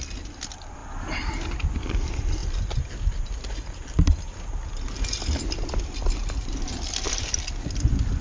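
Climbing gear clinking and hands scuffing on rock, with irregular light clicks and scrapes over a low wind rumble on a head-mounted camera's microphone. A single sharp knock about four seconds in.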